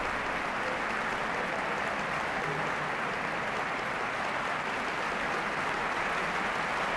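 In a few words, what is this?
applause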